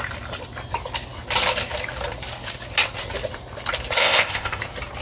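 A dog eating from a stainless-steel bowl: steady small chewing clicks and rustles, with three louder clatters of muzzle and food against the bowl, about one and a half seconds in, at three seconds, and just after four seconds.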